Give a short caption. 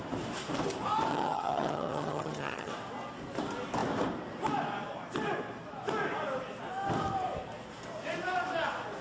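Wrestling-ring action.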